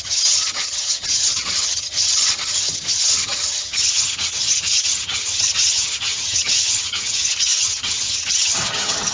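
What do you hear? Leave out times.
Steel cleaver edge, clamped in a sharpening jig, scraped across blue sandpaper to sharpen it.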